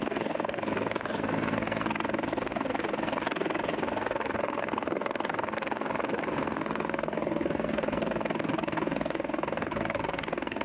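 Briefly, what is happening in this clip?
A helicopter running steadily, its rotor and engine a continuous drone with a few steady low tones.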